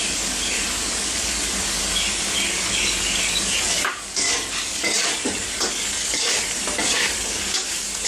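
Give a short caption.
Gatta (gram-flour dumplings) with onions and spices sizzling in oil in a metal kadhai.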